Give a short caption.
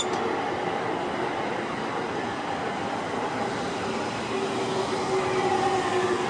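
JR East electric commuter trains passing close by on several tracks: a steady running noise of wheels on rail.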